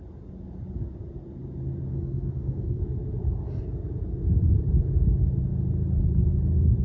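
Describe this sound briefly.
Low rumble of distant GE ES44AC diesel locomotives working hard up a steep grade with a loaded coal train, with a steady engine drone that grows louder as the train approaches.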